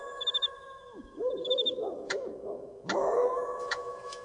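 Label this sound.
dog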